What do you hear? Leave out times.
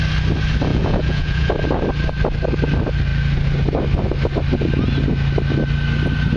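A four-wheeler ATV's engine running steadily at low speed while it tows a pulling tractor, with a constant hum and a steady high whine.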